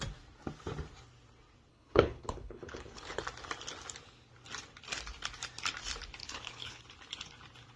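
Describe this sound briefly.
Handling of a cardboard shipping box and its inserts: scattered taps, scrapes and clicks.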